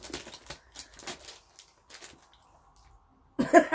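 Soft clicks and rustles for the first couple of seconds, then a short, loud burst of laughter near the end.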